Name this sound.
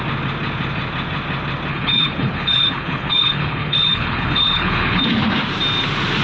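dump truck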